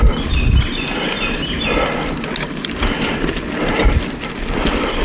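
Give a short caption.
Mountain bike rolling along a dirt forest trail: tyre rumble and rattling of the bike, with a few sharp thumps over bumps.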